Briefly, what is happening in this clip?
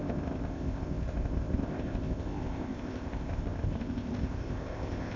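A formation of five military helicopters flying overhead, their rotors and engines making a steady drone that grows louder as they come closer.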